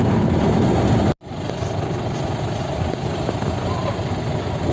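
Car driving along, its engine and road noise heard from inside the cabin. The sound drops out for an instant about one and a half seconds in and comes back quieter.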